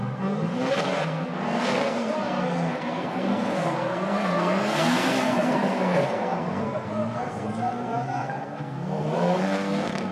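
Gymkhana car's engine revving up and down again and again as it is driven hard, heard from across the track. Its tyres squeal and skid, loudest about four and a half to six and a half seconds in.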